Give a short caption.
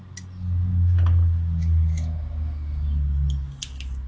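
Stainless-steel garlic press crushing garlic cloves as it is opened and squeezed, giving a series of sharp metallic clicks.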